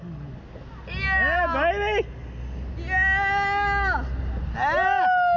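Riders on a slingshot ride whooping in three long, high-pitched cries, the middle one held on a steady pitch, over a low wind rumble on the microphone.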